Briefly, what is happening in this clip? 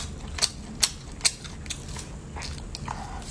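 Close-miked chewing of spicy braised pork.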